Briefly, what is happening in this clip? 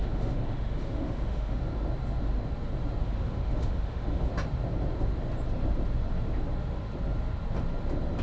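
A double-decker express train running on the rails, a steady low rumble with scattered clicks of the wheels over rail joints.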